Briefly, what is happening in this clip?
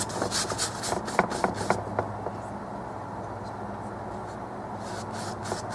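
Paintbrush strokes scratching oil paint on, in two runs of short rubbing strokes, over a steady low hum.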